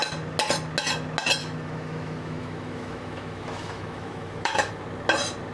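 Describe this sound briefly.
A spoon scraping and tapping around the inside of a non-stick kadhai in quick, irregular strokes while kasuri methi (dried fenugreek leaves) dry-roasts in the pan.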